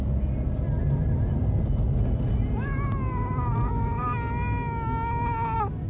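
Domestic cat shut in a mesh pet carrier giving one long, drawn-out distressed meow about two and a half seconds in, held for some three seconds, over a steady low rumble. It is the protesting cry of a cat being taken to the vet against its will.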